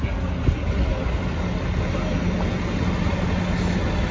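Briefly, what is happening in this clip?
A vehicle engine running steadily: an even, low hum with no change in speed.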